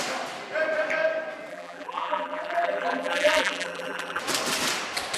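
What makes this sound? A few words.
airsoft game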